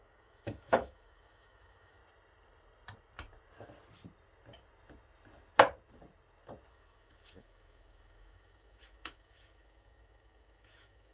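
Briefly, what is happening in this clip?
Handling sounds of millinery work: a felt hat, pins and a wooden hat block being moved on a wooden table, with scattered knocks and clicks.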